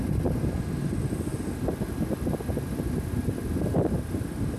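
Gusty wind buffeting the microphone in irregular low rumbles, over a faint steady high-pitched tone.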